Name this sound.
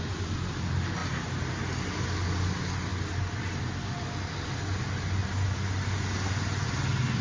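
car starter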